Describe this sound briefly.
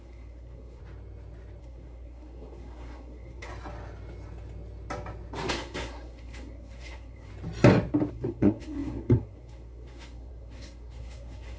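Kitchen clatter of cookware and utensils.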